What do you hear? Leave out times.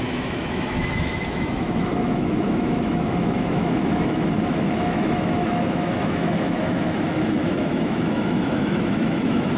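Passenger coaches rolling out and away along the rails.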